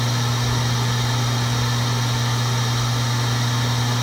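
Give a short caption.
Seagate Barracuda 7200.10 (ST3250310AS) hard drive spinning at 7200 RPM: a steady low hum.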